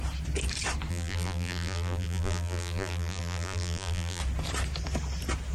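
Nursing puppies, about 18 days old, suckling at the mother dog: a run of irregular short wet smacking clicks, several a second, over a steady low hum.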